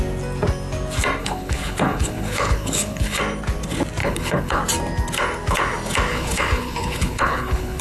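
Chef's knife chopping a carrot into chunks on a wooden cutting board: sharp, separate knocks of the blade hitting the board, about two a second, at an uneven pace.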